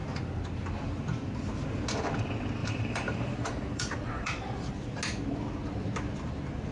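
Hands handling a car's air filter housing and its clips: a handful of sharp, irregular clicks and snaps, the loudest a little past the middle, over a steady low background hum.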